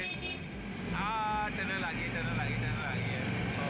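Miniature ride-on diesel train running along its track, a steady low rumble, with a man's voice calling out over it about a second in.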